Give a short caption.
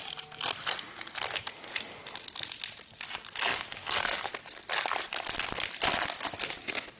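Foil wrapper of a Donruss Clearly football card pack being torn open and crinkled by hand: a dense crackling in quick, irregular bursts.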